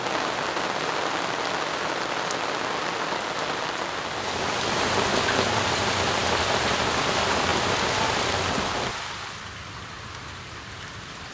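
Rain falling on a surface: a dense, even hiss with a few faint drop clicks, growing louder about a third of the way in and dropping to a softer level near the end.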